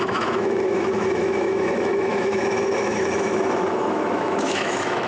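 Drill press running steadily with a constant hum, its bit drilling holes through small steel plates cut from flat bar.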